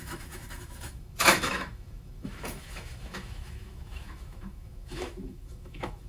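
A small brush scrubbing a printed circuit board in quick, fine strokes, then a sharp knock a little under one and a half seconds in, followed by a few light clicks and handling sounds.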